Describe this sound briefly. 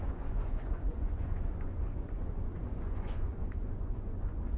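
Wind buffeting the microphone: a steady, loud low rumble with hiss over it.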